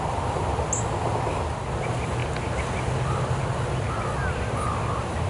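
Open-air ambience: a steady low rumble and hiss with faint, distant bird calls, a short high chirp about half a second in and a few soft calls in the second half.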